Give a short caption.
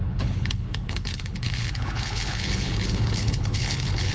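Arc welding on steel, welding up cracked welds on a Nodwell snowcat's bed.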